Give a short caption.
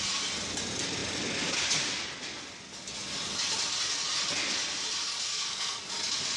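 Canning production line machinery running.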